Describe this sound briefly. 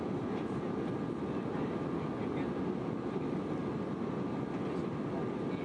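Steady cabin noise of an Airbus A320-200 climbing after takeoff: a dense, even rush of engine and airflow with a couple of thin steady high tones over it.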